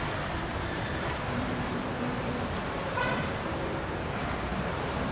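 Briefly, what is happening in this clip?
Steady road traffic noise from passing vehicles.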